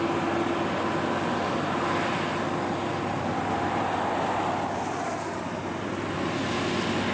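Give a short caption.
Heavy trucks' diesel engines working as they climb a hill road and pass one after another, with tyre and traffic noise.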